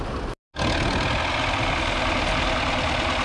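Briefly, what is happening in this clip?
1942 Fordson Model N's 4.4-litre four-cylinder petrol/TVO engine running steadily under load while pulling a two-furrow trailed plough.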